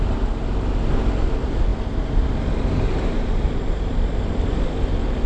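Refrigerated trailer's diesel reefer unit running close by: a loud, steady mechanical drone with a constant low hum.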